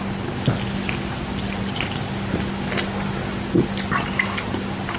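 Drinking from an aluminium energy-drink can: quiet swallows and small mouth and lip clicks, with a sharper click a little before four seconds in. A faint steady low hum runs underneath.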